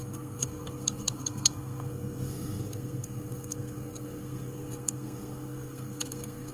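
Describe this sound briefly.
Soldering iron reflowing the solder joints of a throttle body's mass air flow sensor board.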